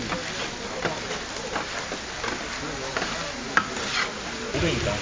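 Pork offal sizzling on a large steel griddle as it is stirred and turned over, a steady frying hiss dotted with short sharp clicks and scrapes.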